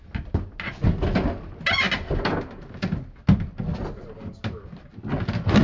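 Knocks, clunks and scrapes of a van-conversion cabinet piece being worked loose and pulled out, with the sharpest knock a little before three and a half seconds in.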